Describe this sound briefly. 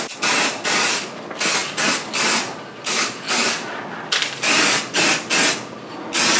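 Aerosol spray paint can spraying in dozens of short bursts, often two or three in quick succession with brief pauses between, as paint is laid on in light passes.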